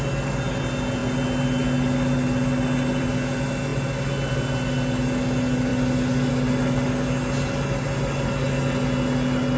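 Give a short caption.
Steady electrical hum with an even hiss underneath, unchanging throughout.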